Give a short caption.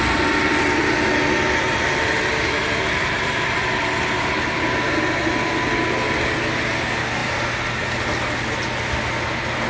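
Model freight train rolling past on the layout, a steady mechanical hum of its motors and wheels on the track.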